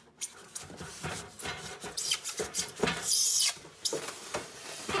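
Scraping and rubbing of packing as a round metal wire rack is worked loose from its foam and cardboard packaging, in a run of irregular strokes. The harshest scrape comes a little past the middle and lasts about half a second.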